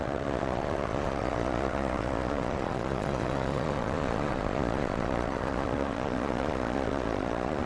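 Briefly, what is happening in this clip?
Small propeller-driven aircraft engine running steadily, heard from on board, its note dipping and rising briefly a few times as the throttle changes.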